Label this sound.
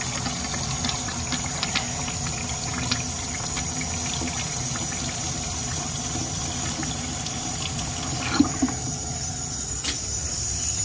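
water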